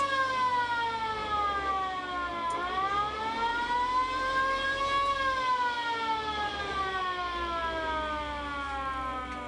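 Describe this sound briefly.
Original siren of a 1971 VW Type 2 Kombi ambulance wailing.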